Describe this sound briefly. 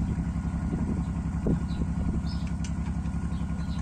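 Small mini tractor engine running steadily at low revs with an even pulse while pulling a potato digger through the soil.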